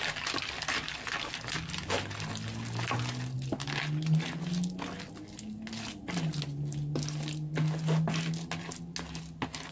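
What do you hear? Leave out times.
Crunchy slime full of small plastic beads being mixed with a silicone spatula and kneaded by hand: dense crackling and crunching with many small clicks and a few sharper pops.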